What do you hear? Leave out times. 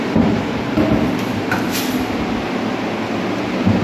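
Modular kitchen cabinets being opened and shut by hand.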